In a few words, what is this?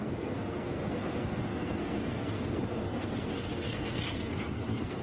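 passenger train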